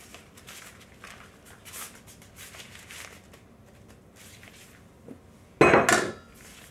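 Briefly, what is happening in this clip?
Soft rustling of a piping bag of cannoli filling being gathered and twisted closed.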